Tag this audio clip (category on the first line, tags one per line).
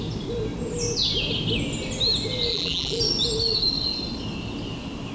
Soundscapes > Nature
natural-soundscape
data-to-sound
raspberry-pi
modified-soundscape
nature
alice-holt-forest
Dendrophone
sound-installation
field-recording
phenological-recording
weather-data
artistic-intervention
soundscape